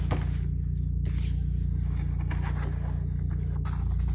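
Paper being handled: a card-stock order form and a shipping envelope shuffled over a cardboard box, giving a few soft scrapes and taps over a steady low hum.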